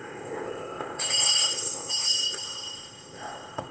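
A bright metallic ring, like a small bell, struck twice about a second apart, each ring dying away over about a second, over the faint murmur of a large hall.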